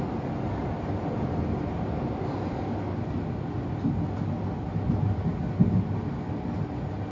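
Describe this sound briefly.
Inside a moving InterCity 125 (Class 43 HST) Mark 3 passenger coach: the steady low rumble of the train running on the rails. Several louder knocks and bumps break through.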